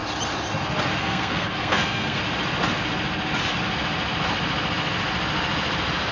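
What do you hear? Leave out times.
Freight train led by GE Dash 8 diesel locomotives rolling past, with the engines running and the wheels rumbling on the rails.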